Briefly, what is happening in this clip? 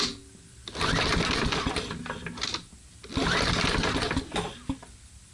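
Briggs & Stratton lawn mower engine pulled over on its recoil starter cord, three pulls.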